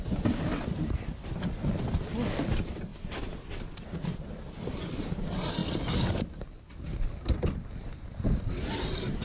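Rustling of an ice-fishing shelter's fabric, with scattered clicks and knocks from its frame and sled as someone moves about inside it.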